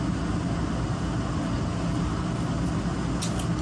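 Steady low background hum with a couple of faint clicks about three and a half seconds in.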